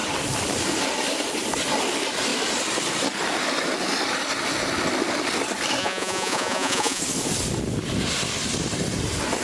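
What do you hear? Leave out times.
Snowboard riding downhill: the steady scrape and rumble of a board's base and edges over hard-packed snow, mixed with wind rushing over the microphone, which gusts into low rumbles now and then.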